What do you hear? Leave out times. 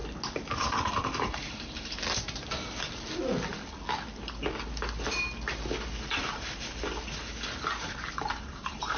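Close-up eating sounds of beef bone marrow: wet sucking at the bone and chewing, with many short lip smacks and clicks.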